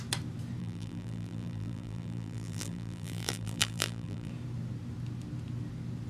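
Scissors snipping through duct tape, trimming the excess around a taped slipper sole: two quick snips just after the start and about four more between two and a half and three and a half seconds in, over a steady low hum.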